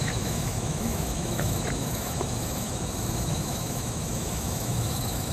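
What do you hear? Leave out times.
Steady high-pitched insect chorus with a regular pulsing trill above it, over faint outdoor background noise.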